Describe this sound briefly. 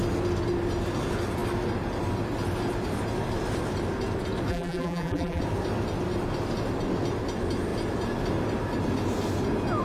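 CSX coal train's hopper cars rolling past, a steady loud rumble of steel wheels on rail with a thin steady whine.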